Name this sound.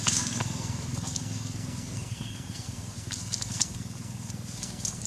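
engine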